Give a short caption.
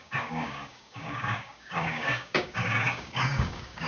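Dog growling in repeated short bursts while tugging on a rope toy in tug-of-war play.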